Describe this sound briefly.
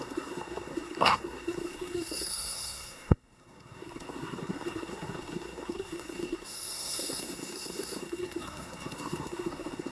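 Scuba diver breathing through a regulator underwater.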